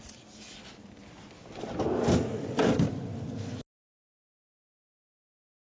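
Handling noise as a metal sheet tray of bun dough is picked up and moved, with a sharp knock about two and a half seconds in and a lighter one right after; the sound then cuts out abruptly.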